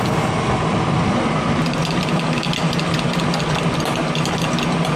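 Metal fork whisking beaten egg and pecorino in a ceramic bowl, giving light, irregular clicks against the bowl from about two seconds in, over a steady low hum.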